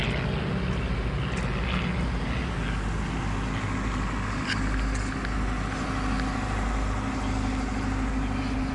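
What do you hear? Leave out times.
Steady drone of engines.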